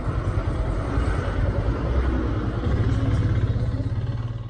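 Low, steady engine rumble from the Royal Enfield Himalayan's single-cylinder engine running, with a bus engine close alongside. The sound grows a little louder as the bus draws level, then drops away sharply at the very end.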